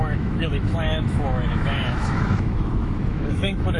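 A man's voice speaking in short, halting bits over a constant low rumble.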